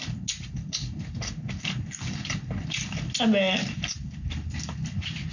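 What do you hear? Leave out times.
A person eating by hand: chewing, lip-smacking and light clicks of food and fingers.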